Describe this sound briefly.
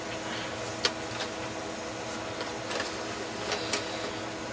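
A few sharp clicks and light plastic handling noises from a Memorex DVD player as its front-panel buttons and eject mechanism are worked, over a steady low hum.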